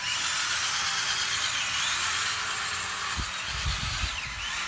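Small electric RC motor and drivetrain gears whining as a 1/18-scale tracked Snow Cat model drives, the pitch shifting as the throttle changes. A brief low rumble comes about midway.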